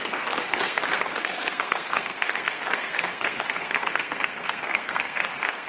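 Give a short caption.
Audience applauding.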